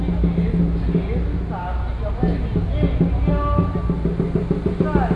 Shuntian Rd., 順天里 Dajia Dist. - Walking on the road
temple fair, Walking on the road
Taichung City, Taiwan